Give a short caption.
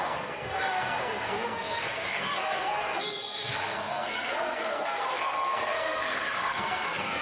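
Basketball game on a hardwood court in a large, echoing gym: the ball is dribbled and bounced, with short squeaks of sneakers on the floor, under players' and spectators' calls.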